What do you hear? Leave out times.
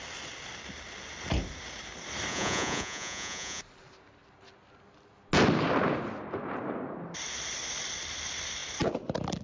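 A large firecracker (petarda) going off.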